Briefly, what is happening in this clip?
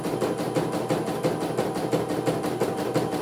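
CNY E900 computerized embroidery machine stitching a design: the needle runs in a rapid, steady, even clatter as the hoop carriage steps the fabric along.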